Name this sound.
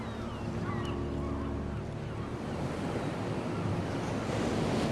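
waves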